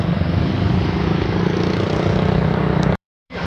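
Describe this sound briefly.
Steady road-traffic and vehicle noise with a low rumble.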